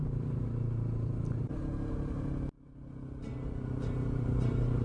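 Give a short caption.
Yamaha YZF-R25's 249 cc parallel-twin engine running steadily while cruising, with road and wind noise.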